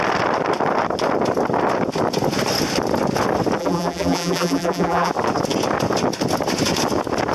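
Wind on the microphone and water rushing along the hull of a sailing yacht heeled and under way, with a rapid, irregular run of clicks and knocks throughout.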